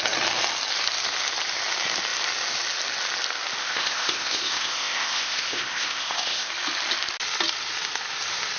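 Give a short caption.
Lemongrass, garlic, chillies and pieces of shark stir-frying in a wok.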